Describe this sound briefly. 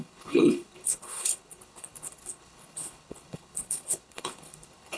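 Close-miked biting and chewing of crispy fried pork: scattered sharp crunches and crackles, irregular and unhurried.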